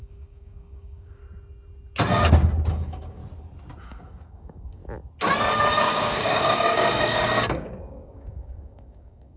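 Electric plow winch motor running steadily for about two seconds, working the lift of the KFI plow blade. About two seconds in there is a loud, heavy burst of noise that fades over a second or so.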